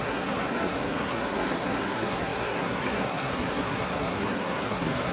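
Mountain river water rushing over rocks: a steady, unbroken rush of water.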